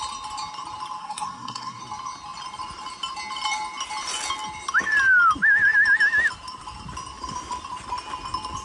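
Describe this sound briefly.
A flock of sheep on the move, with sheep bells ringing steadily.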